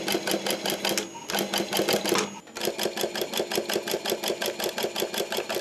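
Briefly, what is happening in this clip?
Brother industrial single-needle lockstitch sewing machine stitching cord piping at a rapid, even stitch rhythm, with a few brief pauses.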